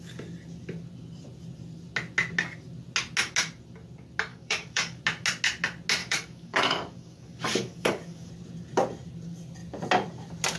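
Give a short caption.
Small hammer tapping the cast-steel iron and wedge of a wooden scrub plane to set the blade.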